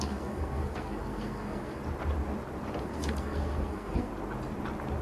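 Close-up eating sounds: a man chewing a mouthful of rice and meat, with the soft squish and small clicks of his fingers mixing rice on a plate, over a steady low hum.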